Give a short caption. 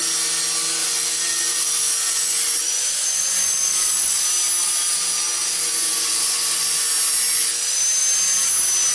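Electric grinder with an abrasive disc grinding a steel machete blade cut from a chainsaw guide bar.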